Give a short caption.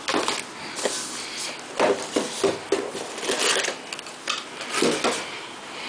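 Cardboard accessory box opened by hand and its contents handled: irregular taps, clicks and crinkly rustles of plastic-bagged cables and chargers being shifted around.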